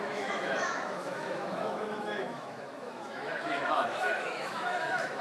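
Spectators' chatter: several voices talking at once close by, easing off briefly mid-way and then picking up again.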